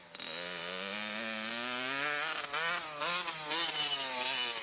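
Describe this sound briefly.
Small dirt bike's engine revving as it pulls away and rides around a dirt track. The pitch rises and falls over and over with the throttle.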